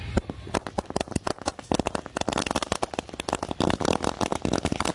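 A 200-shot firecracker string (ladi) going off: a fast, irregular run of sharp bangs, dense and overlapping, that starts about half a second in and lasts about five seconds.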